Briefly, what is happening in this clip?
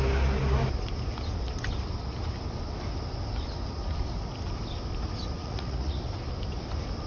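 Outdoor background.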